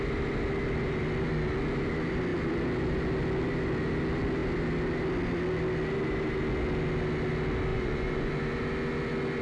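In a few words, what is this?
drone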